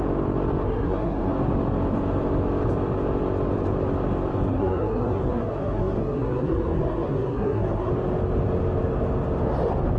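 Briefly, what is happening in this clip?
Kymco Downtown 350i scooter's single-cylinder engine through its stock exhaust, heard from the rider's seat.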